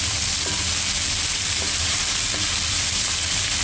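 Sliced bitter melon, tomato and onion sizzling as they sauté in a frying pan, with a wooden spatula stirring and knocking against the pan a few times.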